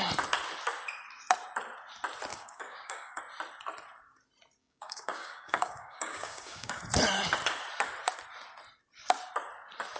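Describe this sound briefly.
Table tennis rallies: a celluloid/plastic ball clicking sharply off rubber-faced paddles and the table in quick regular runs of topspin strokes, broken off several times by short silent gaps.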